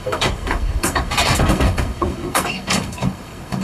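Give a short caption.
The metal lock of an old wooden cellar door being worked open by hand.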